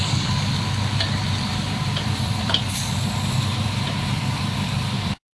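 Chicken and egg noodles stir-frying in a stainless steel wok: a steady sizzle over a low hum, with a few light clicks of the spatula against the pan. The sound cuts off suddenly near the end.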